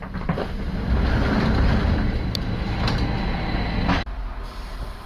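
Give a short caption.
Inside a passenger train carriage: the steady rumble of the train running over the track, with a few clicks over rail joints.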